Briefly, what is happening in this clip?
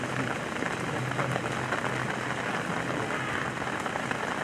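Steady rain falling, an even hiss full of small drop ticks.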